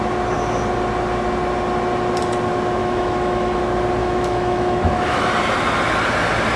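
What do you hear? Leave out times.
Okuma & Howa Millac 5VA CNC vertical machining center running its warm-up cycle.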